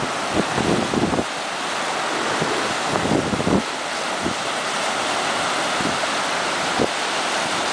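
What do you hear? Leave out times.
Caribbean Sea surf: waves breaking on the reef offshore and washing in among the rocks at the water's edge, a steady rushing noise that swells and eases a little.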